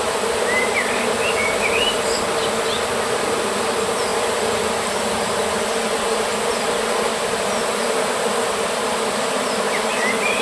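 A mass of honeybees buzzing in a steady, unbroken hum: a colony disturbed while its comb is lifted and the bees are moved into a hive box.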